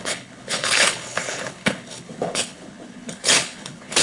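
A sheet of printer paper being torn in half along a folded crease and handled: a longer tearing rustle, then several short sharp paper rustles and crinkles.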